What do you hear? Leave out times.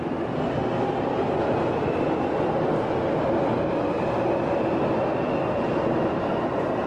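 London Underground 1996 stock deep-tube train accelerating out of the platform: the GTO inverter propulsion whines, rising slowly in pitch over a steady rumble of wheels on rail.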